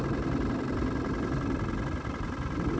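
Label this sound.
road traffic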